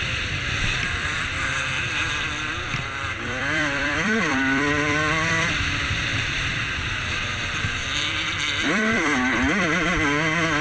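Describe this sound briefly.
Dirt bike engine running on a motocross track.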